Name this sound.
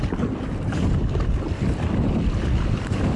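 wind and water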